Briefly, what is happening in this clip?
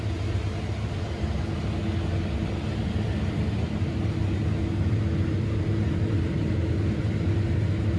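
Combine harvester running while harvesting corn, heard from inside the cab: a steady low drone with a constant hum above it.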